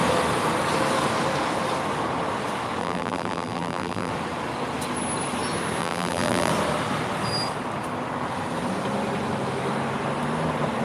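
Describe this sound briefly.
Steady road traffic noise from vehicles passing on a busy road.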